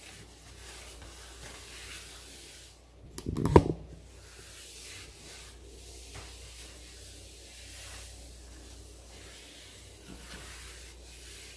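Dishes being washed by hand: a brief clatter of dishes knocking together about three and a half seconds in, over a steady faint hiss.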